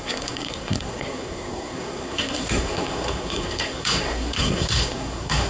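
Cat's claws scratching and catching on the sisal rope of a cat-tower post, in irregular scratchy strokes that come thicker and louder in the second half.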